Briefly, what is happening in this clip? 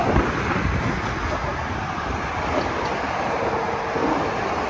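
Wind blowing across the microphone: a steady rush of noise, heaviest in the low end.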